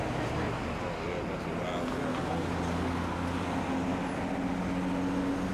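Road traffic noise with a motor vehicle's engine running as a steady low hum that holds from about two seconds in.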